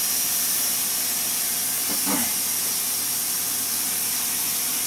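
Steady hiss from a Mirro-Matic 16 aluminium pressure cooker frying chicken in grease on the stove. It is still coming up to pressure, before the weighted regulator on its spout starts venting.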